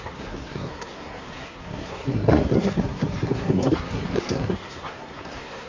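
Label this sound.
wind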